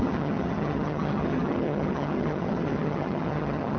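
Steady city street noise: an even hum of traffic.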